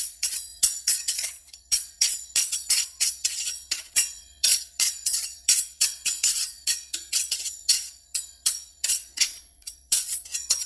Sound effects > Objects / House appliances
WEAPSwrd-Samsung Galaxy Smartphone, CU Swords Fighting Nicholas Judy TDC
Phone-recording, knife